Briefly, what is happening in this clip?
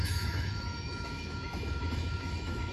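Freight cars rolling past through a grade crossing: a steady low rumble of wheels on rail, with steady high-pitched wheel squeal and scattered short screeches over it.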